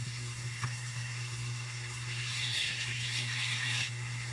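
Handheld rotary tool running steadily with a fine carving bit, engraving into a piece of wood; from about two to three and a half seconds in, a louder, higher grinding hiss as the bit bites into the wood.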